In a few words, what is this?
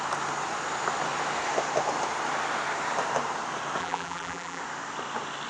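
motorboat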